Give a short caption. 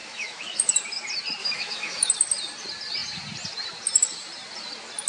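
Meadow bunting giving its call notes.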